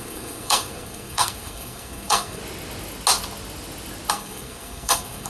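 Six short, sharp clicks about a second apart, irregularly spaced, with near silence in between.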